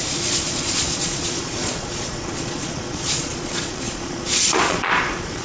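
Sea salt shaker shaken over raw ribeye steaks, the grains hissing in short spells, then two sharp knocks near the end.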